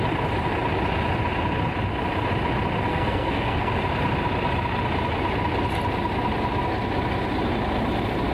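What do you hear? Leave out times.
Heavy vehicle's engine running steadily close by.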